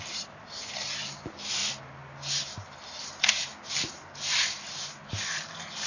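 Hands pressing and spreading soft pizza dough across a floured carbon steel pan: a string of short swishing rubs, about two a second.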